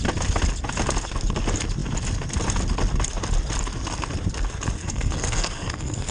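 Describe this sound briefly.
Mountain bike descending a dirt forest trail at speed: tyres running over dirt and roots, the bike rattling with a constant stream of knocks, and wind rushing over the head-mounted camera's microphone.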